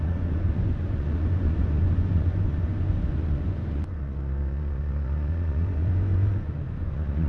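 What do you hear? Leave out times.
Motorcycle engine ticking over at idle.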